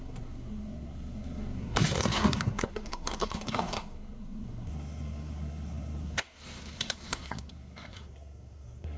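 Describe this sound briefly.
Car tyre rolling over and crushing brittle objects: bursts of crunching and crackling, several times, over a steady low engine hum that shifts abruptly in level a few times.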